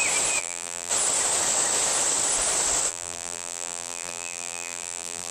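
Steady outdoor ambience of an insect chorus, with faint short chirps twice, shortly after the start and again past the middle.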